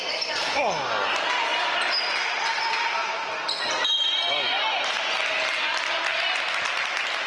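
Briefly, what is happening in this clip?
Indoor basketball game: the ball bouncing on the court amid players' and spectators' voices, with short high squeaks or calls throughout.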